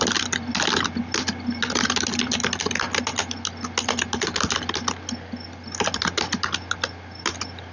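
Typing on a computer keyboard: runs of quick keystroke clicks broken by short pauses, over a faint steady hum.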